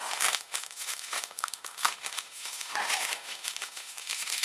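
Clear plastic zip-lock bag crinkling as hands handle it and pull it open, a continuous run of irregular sharp crackles and rustles.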